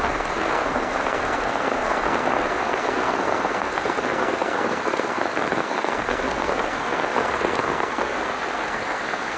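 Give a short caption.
Monsoon rain falling steadily as an even hiss of rain on surfaces.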